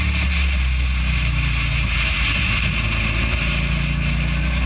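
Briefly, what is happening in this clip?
Car engine and wind noise at speed in a poor-quality, muddy recording with a constant heavy low rumble. The car pulls hard up a straight through third into fourth gear.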